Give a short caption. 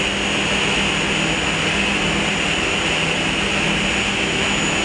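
Steady, loud machine drone with a high whine from a powered tube puller, running while old copper tubes are drawn out of a heat exchanger's tube sheet.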